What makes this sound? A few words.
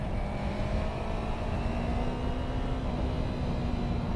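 motorcycle engine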